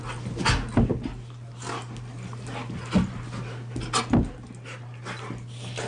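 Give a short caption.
Two dogs, a retired greyhound and a Labrador retriever mix, play-fighting: an irregular string of short vocal noises and scuffles, with no steady rhythm.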